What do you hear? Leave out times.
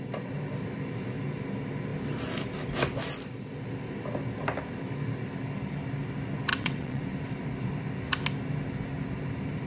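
Kitchen knife cutting through leek onto a wooden cutting board.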